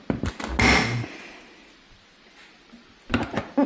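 Plastic clips of a Yamaha Tricity scooter's front fairing snapping loose as the panel is pried off with a plastic trim tool. A few light clicks come first, then a sharp snap about a second in, and a cluster of plastic knocks and clicks near the end.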